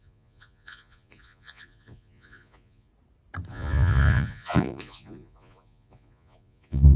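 Close handling noises of die-cast toy cars being picked up and set down on a foam sheet: light taps and scrapes, a longer rustle about three and a half seconds in, and a short thump about six and a half seconds in.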